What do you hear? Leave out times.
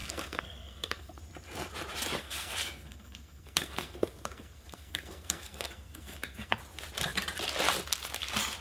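A cardboard shipping box and its packing material being handled and opened.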